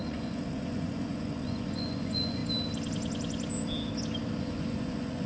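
Marine Travelift mobile boat hoist's engine running steadily while it carries a boat. A small bird chirps and gives a quick trill about two and a half seconds in.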